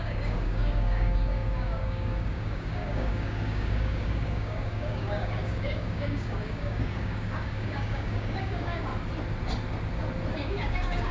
Peace Memorial Park, Taipei - 228 Peace Memorial Park
A group of women chatting, The next construction machinery, Sony PCM D50 + Soundman OKM II